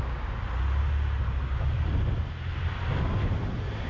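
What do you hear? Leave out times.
A car driving, heard as a steady low road rumble and noise, with wind buffeting the microphone.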